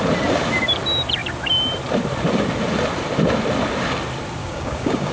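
Water sloshing and splashing in irregular bursts as wild horses wade and drink in a shallow pond, with a few short high bird chirps about a second in.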